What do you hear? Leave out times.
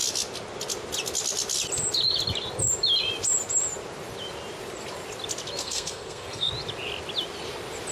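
Small finches twittering and calling.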